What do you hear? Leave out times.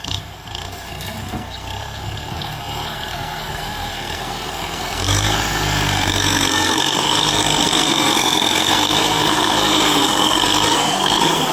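Kubota M6040SU tractor's diesel engine running as the tractor pushes sand with its front blade.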